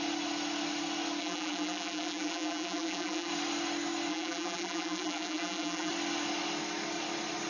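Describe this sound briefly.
Electric motors driving a 3D-printed two-stage centrifugal compressor, spinning up and running at high speed.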